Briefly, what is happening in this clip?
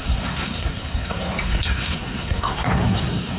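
Dried loitta (Bombay duck) fish being cut on a boti blade: faint, scattered crisp crackles and clicks as the brittle fish is pressed through the edge, with a few soft thumps.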